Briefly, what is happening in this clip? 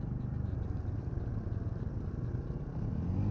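Riding noise from a Honda scooter on a rough gravel road: engine running with a steady rush of wind and road noise.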